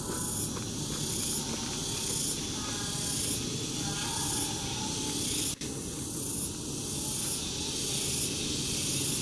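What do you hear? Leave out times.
A chorus of insects shrilling steadily, pulsing evenly over and over, above a low, even background rumble.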